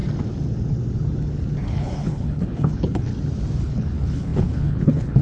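Steady low motor hum on a fishing boat, with scattered light clicks and knocks.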